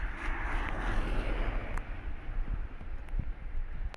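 Strong wind buffeting the microphone over steady heavy rain, with a car's tyres hissing along the wet road as it passes.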